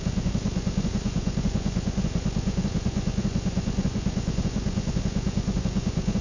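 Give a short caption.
Blank VHS tape playing back with no recorded signal: a steady low buzz that pulses rapidly and evenly, with light hiss and a faint high whine.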